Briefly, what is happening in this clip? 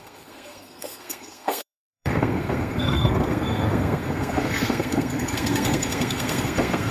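Scattered clicks and knocks from handling and moving about.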